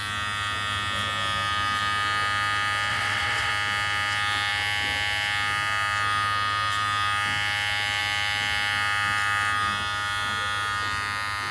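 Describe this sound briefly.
Electric hair clipper buzzing steadily as it cuts a fade.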